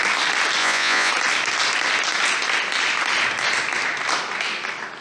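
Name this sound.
applause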